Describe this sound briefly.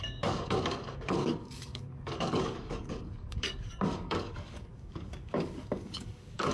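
Irregular metallic clinks and knocks of hand pliers on copper refrigerant tubing as a heat pump's new reversing valve is worked into place, a few strikes ringing briefly.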